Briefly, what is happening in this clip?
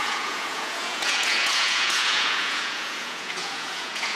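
Ice hockey play: scattered taps and knocks of sticks and puck on the ice.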